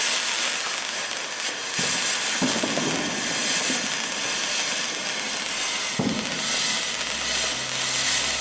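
Firework fountain burning with a steady hiss of sparks and a few pops along the way, dying away near the end.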